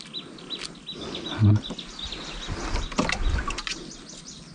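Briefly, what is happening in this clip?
Birds chirping repeatedly in the background.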